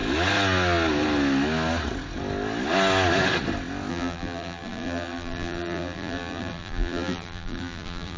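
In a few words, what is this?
dirt bike engine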